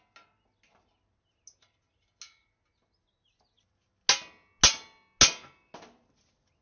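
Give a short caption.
Metal clanking and knocking as an air-conditioner condenser's fan blade and motor assembly is worked loose from the unit: scattered light clicks.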